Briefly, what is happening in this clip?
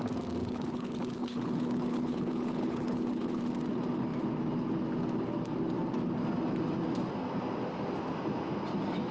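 Two-roll rubber mill running steadily as red silicone compound is worked between its chrome rollers: a constant machine drone with a low hum that fades and comes back.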